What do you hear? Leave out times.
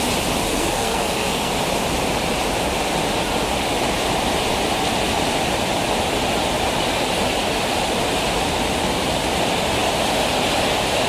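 Heavy tropical rain pouring down on a paved street and house roofs: a steady, even hiss of rainfall.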